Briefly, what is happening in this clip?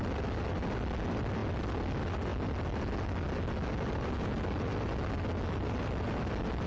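Zenith CH701 light aircraft's engine and propeller droning steadily in cruise flight, heard inside the cockpit with wind noise.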